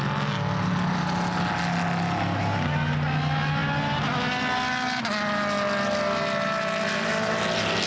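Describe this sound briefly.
Several historic racing cars on track, their engines overlapping and rising and falling in pitch as they accelerate and brake past.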